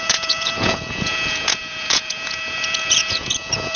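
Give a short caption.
Metal clicks and knocks of a combination wrench working the transmission crossmember bolts under a car, with a few short squeaks.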